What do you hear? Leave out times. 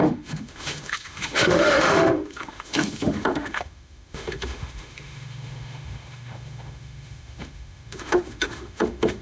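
Irregular rubbing and scraping strokes of hand work on a hard surface.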